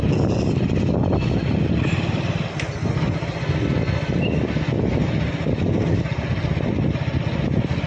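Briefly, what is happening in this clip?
Wind rushing over the microphone together with the road noise of a moving vehicle.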